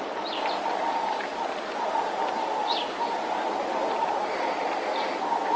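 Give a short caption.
Birds chirping faintly over a steady background hum.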